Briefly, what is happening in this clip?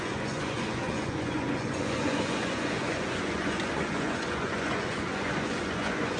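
Automatic can seaming machine running with its can conveyor, a steady, dense mechanical clatter.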